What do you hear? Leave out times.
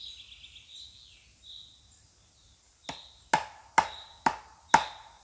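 Axe chopping at a standing pine tree.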